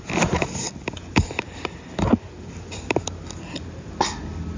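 Handling noise: scattered clicks, scrapes and rustles as a hand works a plastic flashlight close to the phone, busiest in the first second, then single knocks every second or so.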